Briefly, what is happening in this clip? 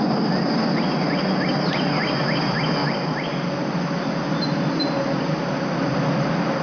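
Calm outdoor river ambience: a steady soft hiss.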